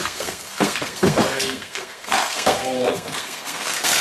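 Brown kraft packing paper rustling and crinkling as it is pulled out of a cardboard shipping box, with a few short bits of voice over it.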